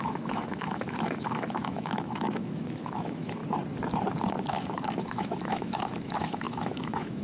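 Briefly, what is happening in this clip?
A Doberman gnawing and crunching a raw pig ear with her back teeth: a steady run of irregular crunches and clicks as her teeth work through the cartilage, close to the microphone.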